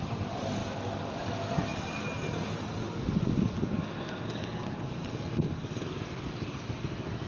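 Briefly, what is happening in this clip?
Steady road-traffic noise from passing vehicles, with a few sharp knocks.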